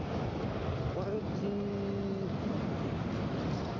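Wind and road noise rushing over the microphone as an electric scooter runs at speed, climbing toward about 31 mph. A short steady tone sounds a little before halfway through.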